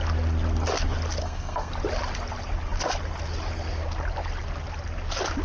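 Shallow creek water trickling, with three short splashes about two seconds apart.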